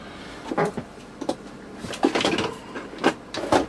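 Screwdrivers and hand tools being rummaged through: a scatter of light clinks and knocks at uneven intervals.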